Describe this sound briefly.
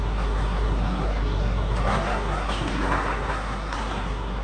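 Table tennis ball being struck back and forth, a string of sharp clicks off the rackets and the table at uneven intervals, over a steady low hum.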